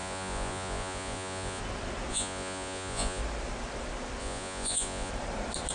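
A handful of faint computer mouse clicks, the later ones in quick pairs, over a low steady hiss.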